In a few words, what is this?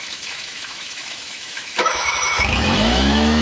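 outboard motor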